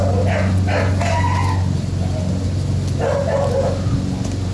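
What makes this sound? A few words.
animal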